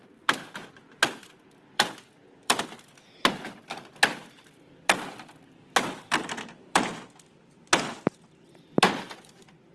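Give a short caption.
Hammer blows smashing the broken remains of an iPhone 3GS, its circuit board and cracked glass, on the plastic floor of a kiddie pool.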